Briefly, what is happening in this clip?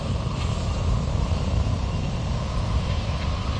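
Airbus A340-300's four CFM56 jet engines running, a steady low rumble with a noisy hiss above it.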